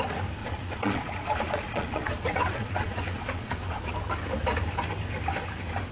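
Wire whisk clicking and scraping against the inside of a stainless steel pot as it stirs a milk mixture: a fast, irregular run of light clicks, with two louder knocks, about half a second in and near the end.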